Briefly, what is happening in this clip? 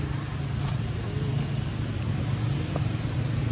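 Steady low rumble with a hiss, unbroken outdoor background noise, with a few faint clicks.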